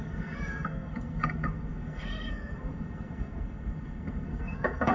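A cat meowing three times, each call rising and then falling in pitch, over a steady low hum. A sharp knock, the loudest sound, comes near the end.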